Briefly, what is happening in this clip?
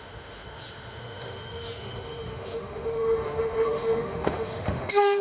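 Siemens Nexas electric multiple unit drawing into a station, its running rising from a low rumble with a steady whine as it nears.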